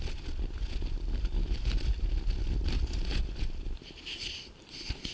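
Bicycle riding over a dirt forest track, with low rumbling wind and bumps on the microphone and tyres crackling over dry leaves and twigs. About three and a half seconds in, the rumble drops away as the bike slows to a stop, leaving scattered crackles and clicks.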